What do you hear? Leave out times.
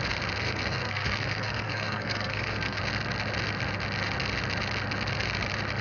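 Motorcycle engine running steadily while riding, under dense wind and road noise, with many small clicks, as picked up by a camera mounted on the bike.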